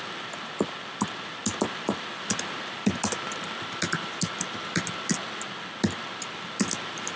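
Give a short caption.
Typing on a computer keyboard.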